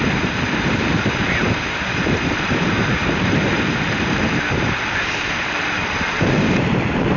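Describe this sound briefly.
Wind buffeting the microphone.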